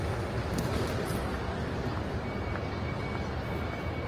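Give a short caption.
Airplane passing overhead.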